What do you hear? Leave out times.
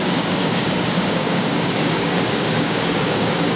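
Steady, loud rushing of the electric blower fans that keep inflatable bounce houses inflated, with a faint constant hum underneath.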